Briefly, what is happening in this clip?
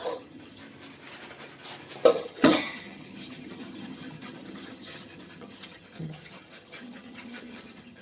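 A dog at its steel food bowl, with steel bowls knocking against a tiled floor as they are set down.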